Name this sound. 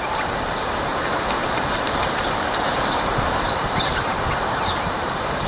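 wind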